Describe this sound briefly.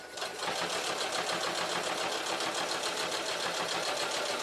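Janome 8260 computerized sewing machine stitching through two layers of fabric: a quieter start.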